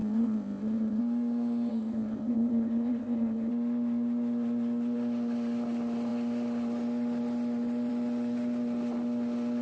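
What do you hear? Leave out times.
Motorboat engine running at a constant speed, a steady hum that holds one pitch throughout.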